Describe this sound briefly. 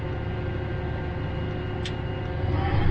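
John Deere tractor's diesel engine running steadily as the tractor drives along a snowy trail, with a steady hum and a few sharp clicks.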